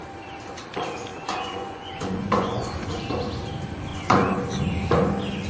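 Soft, irregular thumps of a toddler's hands and sandals on a metal playground slide as she climbs up it, several knocks a second or so apart; birds chirp faintly in the background.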